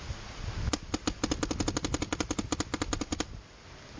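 A paintball marker firing a fast string of about thirty shots, roughly twelve a second. The string starts about a second in and stops abruptly after about two and a half seconds.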